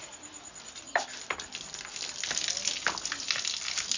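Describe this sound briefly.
Cow urinating onto a brick floor.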